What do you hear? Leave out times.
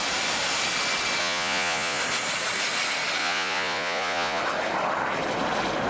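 Wren model gas-turbine jet in a radio-controlled Bluebird jet boat, running flat out as the boat laps the water.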